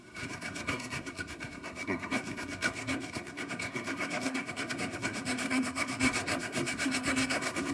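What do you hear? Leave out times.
A steel file scraping back and forth over the face of a rusty steel plane iron clamped in a vice, taking the rust off. The blade rings with a steady tone under the continuous scraping, which pauses briefly a couple of times.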